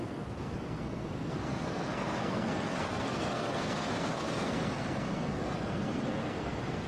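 Ocean surf washing onto a sandy beach. A steady rush of waves builds to a louder breaking wave about halfway through, then eases back.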